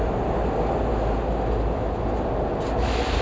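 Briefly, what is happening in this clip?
Toronto subway train running, a steady rumble of wheels on rail.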